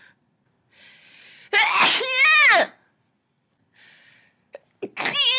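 Two loud, high-pitched outbursts of a woman's voice, each following a breathy intake: a longer one about one and a half seconds in and a shorter one about four and a half seconds in, both with a pitch that bends up and then falls.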